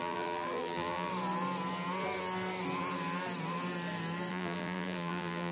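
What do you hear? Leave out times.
A 42cc two-stroke backpack brush cutter running at high revs with a short metal blade cutting through thick weeds. The engine note wavers up and down as the blade meets the grass.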